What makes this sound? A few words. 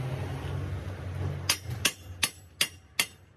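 hammer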